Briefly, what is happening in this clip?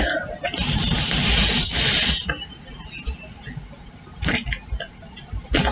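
Soft rustling of hands brushing against each other and against a cotton T-shirt during sign language, with scattered small clicks.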